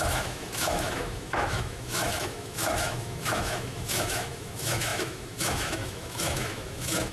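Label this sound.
chopping knife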